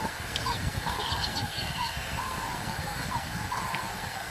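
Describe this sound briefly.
Wild birds calling.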